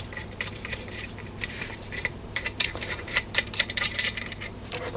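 A bolt being turned out by hand from the side of an Emotator rotator's gearbox housing: an irregular run of small metallic clicks and clinks.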